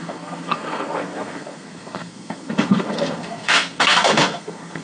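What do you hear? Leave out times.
Hospital over-bed table and bedside equipment being handled and moved into place: scattered knocks and rattles.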